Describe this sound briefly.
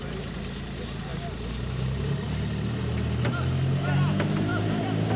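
A motor engine hums low and steadily.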